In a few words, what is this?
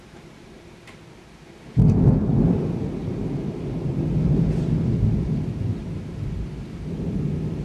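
thunder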